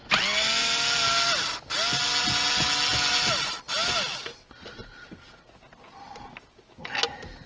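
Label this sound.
electric screwdriver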